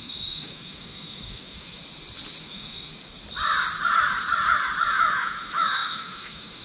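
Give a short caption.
Crickets or other insects chirring steadily.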